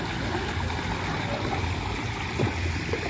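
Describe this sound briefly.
Steady trickling water in a small recirculating tilapia pond, with a few faint splashes and slurps as tilapia take pellets at the surface.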